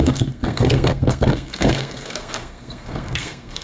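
Crispy battered crust of a fried chicken drumstick crackling as fingers squeeze and turn it close to the microphone: a dense run of small crunchy clicks over the first two seconds, thinning out after.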